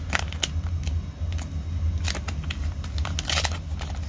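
Paper wrapper of a repacked trading-card pack being peeled and torn open by hand: irregular crackling and rustling, with a louder tear near the end, over a steady low hum.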